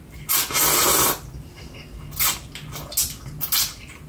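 A person slurping instant noodles: one long, noisy slurp about half a second in, followed by a few short wet mouth and chewing sounds.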